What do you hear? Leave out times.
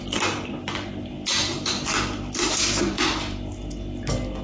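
Cooked seafood shells cracking and being pulled apart by hand, with short crunchy bursts and the mouth sounds of eating.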